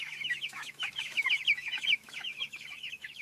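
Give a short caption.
A flock of four-week-old broiler chickens calling continuously at close range, many short, high calls overlapping.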